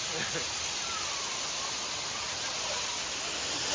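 Steady rush of water pouring and splashing from a water-park play cascade, with faint voices in the background.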